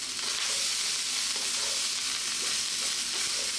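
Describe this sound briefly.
Cold cooked basmati rice frying in hot oil in a wok over very high heat, with a steady sizzle as it is stirred and scraped with a wooden spatula.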